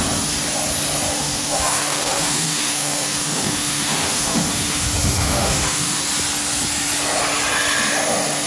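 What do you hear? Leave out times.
Pressure washer lance spraying water onto a car wheel and tyre.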